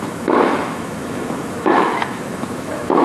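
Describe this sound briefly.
Tennis rally.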